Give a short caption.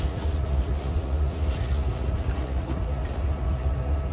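Hand rubbing over the surface of a wooden shelf in uneven scrubbing strokes, over a faint steady hum.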